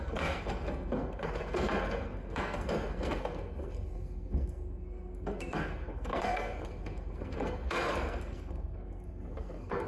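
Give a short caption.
Irregular knocks, clicks and short scrapes of a cat window insert's PVC panel and extrusions being pushed and clipped into a sliding door frame.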